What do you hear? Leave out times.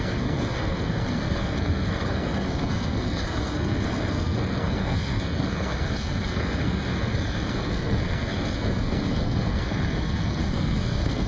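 Freight wagons of a mixed freight train rolling past close by: a loud, steady noise of steel wheels running on the rails, with no break.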